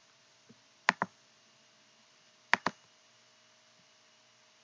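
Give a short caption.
Computer mouse clicking.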